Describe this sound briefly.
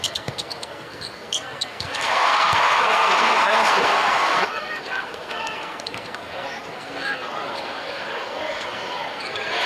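Basketball arena sound in a series of cut clips: crowd noise that comes and goes in loud stretches, broken by abrupt cuts. In the quieter stretches a basketball bounces on the hardwood court.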